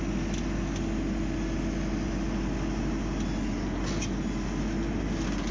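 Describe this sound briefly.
JCB 4CX backhoe loader's four-cylinder diesel engine running steadily under load as the backhoe works the gravel.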